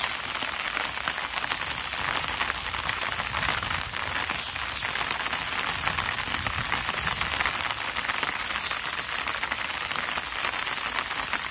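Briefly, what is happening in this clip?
Steady rain falling on leaves and fields, an even hiss with a low rumble underneath.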